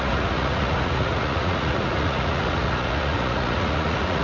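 Steady in-flight noise inside the cockpit of a Beechcraft Premier 1A business jet: an even rush of air and engine noise with a low hum underneath.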